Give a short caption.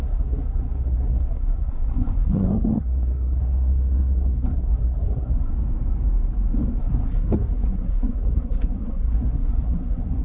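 Steady low rumble of a car driving, engine and road noise heard from inside the car through a dash-mounted action camera.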